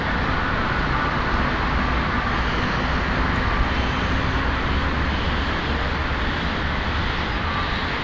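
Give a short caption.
Steady street traffic noise: cars running along a city road, with a continuous low rumble.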